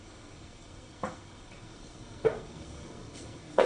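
Three short, sharp knocks about a second and a quarter apart, the last the loudest, from a metal can of paint remover being handled and brought down to the concrete floor.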